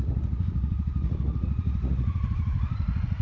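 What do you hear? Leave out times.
Motorcycle engine idling close by with a steady, fast, even beat.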